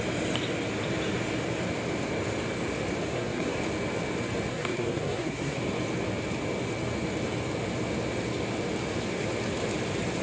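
Steady drone of a running engine with a thin, constant high whine, unchanging throughout; no cranking or starting is heard.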